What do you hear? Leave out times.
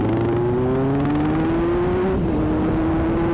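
Kawasaki Z900 inline-four engine accelerating under a rider.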